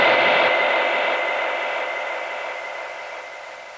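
Closing tail of a techno track: after the beat drops out, a hissing wash of noise with a faint steady tone fades away evenly, dying out about three seconds in.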